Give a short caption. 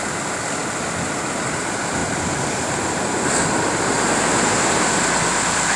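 Surf and wind noise on the beach.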